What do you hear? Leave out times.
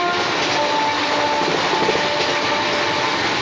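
Passenger train running, heard from inside a carriage.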